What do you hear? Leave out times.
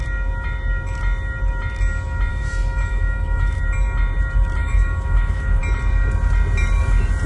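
A freight train hauled by EMD SD40-2-type diesel locomotives approaches.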